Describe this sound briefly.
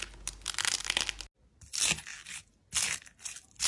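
Hand-made slime and foam-bead ASMR sounds. First, a glossy duck-shaped slime squeezed in the hands gives a dense crackle.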